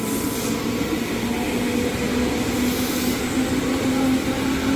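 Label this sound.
electric train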